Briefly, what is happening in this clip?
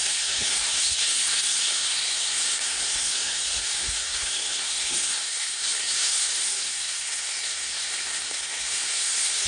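Tri-tip steaks sizzling steadily on a hot Blackstone steel griddle, the fat and juices frying against the flat-top.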